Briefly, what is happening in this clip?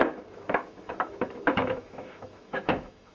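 Irregular sharp clicks and knocks of a 3Com Switch 4228G's casing being handled, a dozen or so, as its cover is pressed back onto the chassis and the unit is turned over.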